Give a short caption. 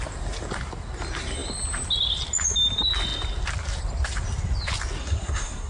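Footsteps on a woodland dirt path, with a few short bird chirps scattered through, over a steady low rumble on the microphone.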